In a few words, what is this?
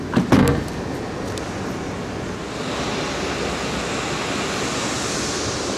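car door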